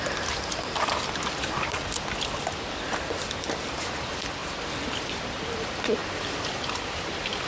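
A puppy chewing a treat: scattered faint clicks and crunches, with a few sharper ones about two seconds in and near six seconds, over a faint steady hiss.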